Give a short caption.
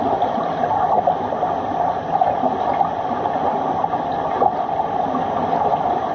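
Steady underwater noise of a swimming pool as picked up by a submerged camera: an even, dense crackling rush.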